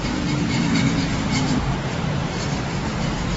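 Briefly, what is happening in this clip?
Cotton swab rubbing over the gilded carved wood of an old picture frame during cleaning, faint scratchy strokes in short spells.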